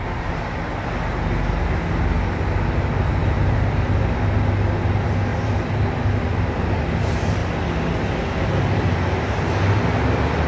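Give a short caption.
JR Shikoku 2700 series diesel limited-express railcar pulling away from a platform.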